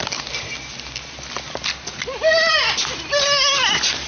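A few faint clicks and shuffles, then two drawn-out, high-pitched vocal calls without words, about half a second each, in the second half.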